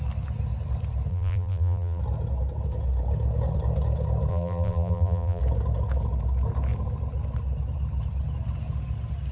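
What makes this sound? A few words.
car engine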